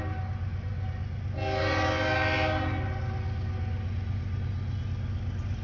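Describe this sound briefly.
CSX ES44AH diesel locomotive approaching with a low, steadily growing rumble while its Nathan K5HL five-chime air horn sounds long, long, short, long: the standard grade-crossing signal.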